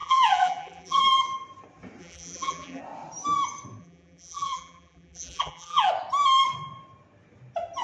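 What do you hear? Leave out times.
Beagle puppy whining and whimpering in a string of short, high cries that slide down in pitch, the distress whines of a puppy stuck on the stairs and unable to get down. The cries come in clusters.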